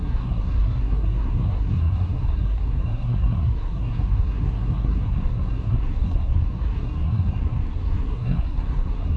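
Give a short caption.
Steady road and engine noise inside a moving car's cabin: a constant low rumble of tyres and engine at cruising speed, even in level throughout.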